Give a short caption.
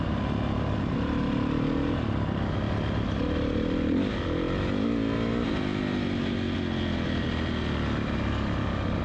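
Several motocross motorcycles racing, their engines revving up and falling back over and over as the riders work the throttle and shift gears, with more than one bike heard at once.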